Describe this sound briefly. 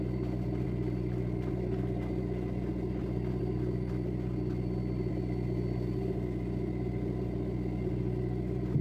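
Fishing boat's inboard engine running steadily at a constant pitch.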